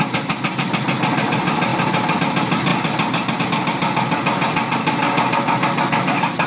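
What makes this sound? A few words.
hydraulic breaker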